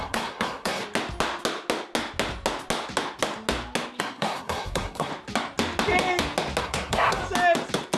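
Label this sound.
rolling pin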